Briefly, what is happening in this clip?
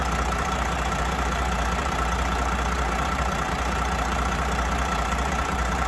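2005 Detroit Diesel Series 60 12.7-litre inline-six turbo diesel idling steadily, with a steady high whine over the engine note.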